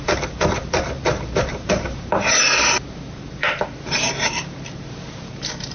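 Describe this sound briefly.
Knife mincing red and green chili peppers on an end-grain wooden cutting board.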